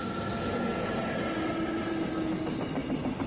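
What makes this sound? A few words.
freight train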